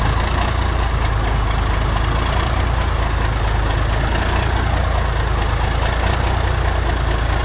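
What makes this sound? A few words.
truck engine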